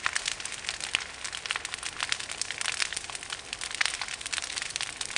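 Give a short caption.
A large brush-pile fire of storm-felled tree branches burning, crackling steadily with a dense patter of small pops and snaps.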